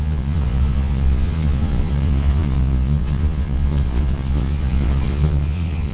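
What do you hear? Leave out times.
Off-road 4x4's engine running under load on a climb, a steady low rumble with scattered knocks and rattles from the body jolting over rough, uneven ground.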